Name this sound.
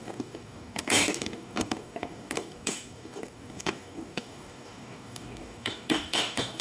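snap ring pliers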